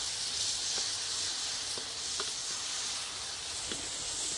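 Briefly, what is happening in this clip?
A run of sharp knocks from a wooden pestle in a clay mortar pounding chillies and shallots.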